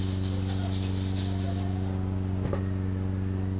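Steady low electrical hum with a stack of evenly spaced overtones, picked up through the microphone and sound system, with one faint short sound about two and a half seconds in.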